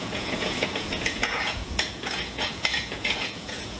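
Curry sizzling in steel frying pans over the burners of a commercial gas range, a steady frying hiss broken by scattered sharp clicks.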